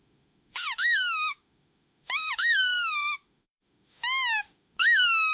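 Four high-pitched squeaks, each jumping up in pitch and then sliding down. They come roughly one to two seconds apart, and the last is held steady for more than a second. It is a sound played to draw a dog's reaction.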